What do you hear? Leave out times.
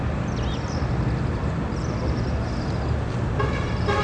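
Outdoor road ambience: a steady low traffic rumble.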